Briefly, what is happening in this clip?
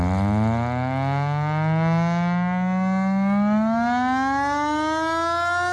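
Chrysler air raid siren's Hemi V8 engine running steadily.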